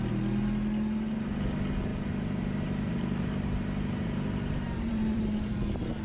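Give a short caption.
Truck engine driving the hydraulics of a HIAB knuckle-boom crane, revving up and holding as the crane's levers are worked.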